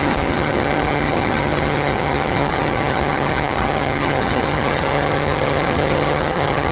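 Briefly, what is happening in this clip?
Sawdust pellet production line running steadily: electric motors, the pellet mill and the pneumatic conveying fan give a continuous hum with several steady tones.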